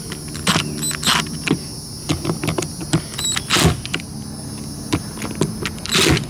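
Cordless drill/driver running in short bursts, driving Phillips screws through a chrome cleat's bases into a boat hull, with clicks and light metal rattling between the runs.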